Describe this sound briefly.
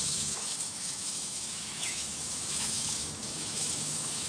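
Water spraying from a garden hose onto wet paving stones.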